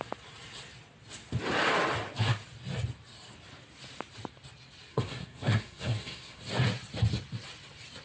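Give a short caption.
A baby elephant shoving and trampling a rubber tire in deep sand: a run of dull thumps and scuffs.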